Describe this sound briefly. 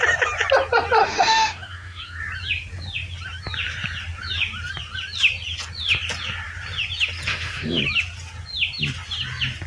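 Chickens calling.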